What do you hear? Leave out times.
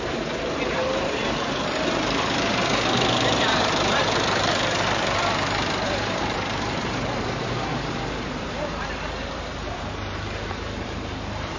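Engine of a farm tractor hauling a water tank passing close by.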